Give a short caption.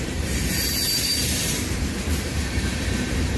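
Norfolk Southern freight cars rolling past with a steady low rumble.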